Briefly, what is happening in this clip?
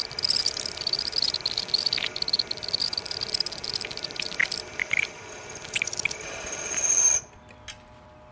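Drill press running with a stepped cobalt bit drilling into half-inch AR500 hardened steel plate.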